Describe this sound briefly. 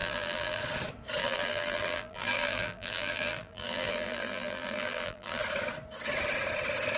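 Gouge cutting into a spinning wood blank on a motor-driven lathe: a rasping, hissing cut over the steady hum of the lathe motor.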